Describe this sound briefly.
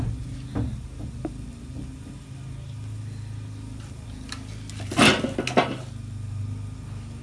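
Hands folding and rolling thin pastry wrappers on a wooden board: a few short knocks and rustles.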